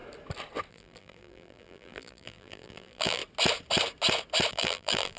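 G&G CM18 Mod1 airsoft electric rifle firing a quick string of semi-automatic shots, about eight sharp cracks at roughly three a second, starting a little past halfway.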